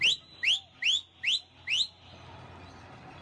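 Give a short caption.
Shrill whistles, each sweeping upward in pitch, blown in quick sets of three or four.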